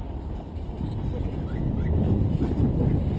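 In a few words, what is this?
wind noise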